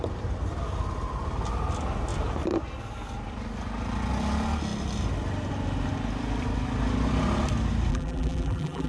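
Street traffic: a steady low rumble of passing cars and motorbikes, with engine tones gliding up and down. About three seconds in comes a single short, sharp knock, the loudest sound.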